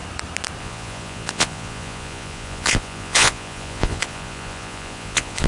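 Irregular sharp clicks and crackles, about a dozen, some in quick pairs, over a faint steady hiss.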